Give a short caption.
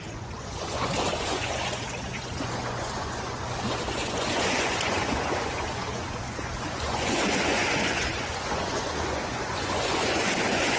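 Small lake waves washing in over a gravel and rock shoreline.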